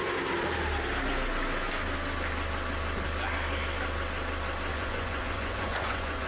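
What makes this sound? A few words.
car engine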